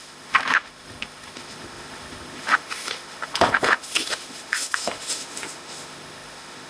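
Lenticular plastic business cards handled on a table: a series of sharp clicks and light scrapes as the cards are set down, shifted against each other and picked up. The clicks come in clusters about half a second in and again from about two and a half to five and a half seconds in, then stop.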